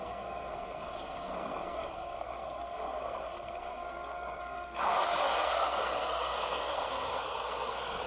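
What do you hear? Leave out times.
Radio-controlled model tank.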